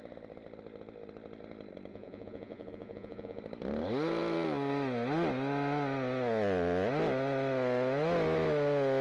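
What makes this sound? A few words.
chainsaw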